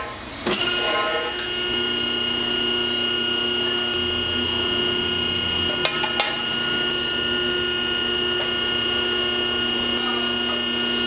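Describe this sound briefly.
Huth hydraulic exhaust-pipe bender running while it bends a steel exhaust pipe.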